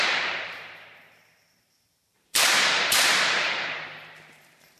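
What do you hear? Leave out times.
Shots from an AR-style Smith & Wesson .22 rimfire semi-automatic rifle.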